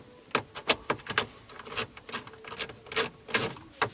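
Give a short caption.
Hand ratchet and socket clicking in quick bursts as the radio's mounting bolts are backed out.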